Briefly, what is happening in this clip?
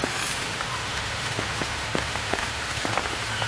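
Heavy rain falling on tree foliage.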